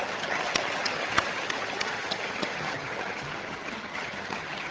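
Audience applauding: a dense patter of hand claps that slowly fades.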